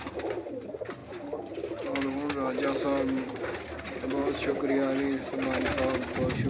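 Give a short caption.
Many domestic pigeons cooing together in a small loft, the calls overlapping throughout.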